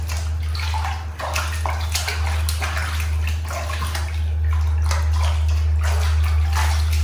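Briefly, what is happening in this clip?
Water sloshing and splashing in a plastic bath basin as hands scoop it over a baby monkey being washed, with a steady low hum underneath.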